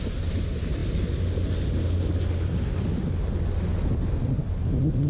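Small boat under way: wind buffeting the microphone over water rushing and splashing past the hull, with a steady low hum underneath.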